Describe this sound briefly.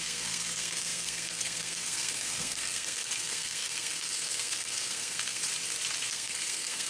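New York strip steaks and chopped garlic sizzling steadily in a hot pan: a dense, even hiss with an occasional faint pop.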